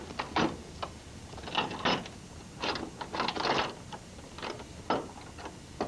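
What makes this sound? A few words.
steel trap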